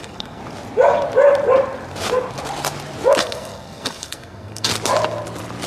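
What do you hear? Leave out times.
A dog barking in short runs.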